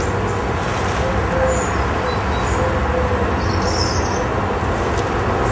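Steady outdoor background noise with a few faint, short high chirps; no stamping or impacts on the speakers.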